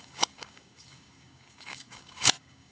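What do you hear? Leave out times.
Handling noise: irregular sharp clicks and knocks with soft rustling, as a phone and plastic DVD cases are moved about on a blanket.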